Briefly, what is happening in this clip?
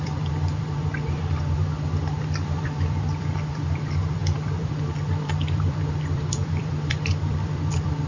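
Mouths chewing gummy sour candy straps: faint wet clicks and smacks at irregular moments over a steady low hum.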